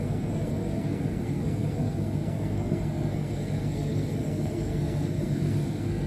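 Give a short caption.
Rice combine harvester's engine running steadily at constant speed, a low, even drone.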